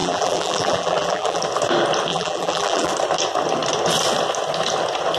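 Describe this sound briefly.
Paruppu vadai (chana dal fritters) deep-frying in hot oil: a crackling sizzle with many small pops.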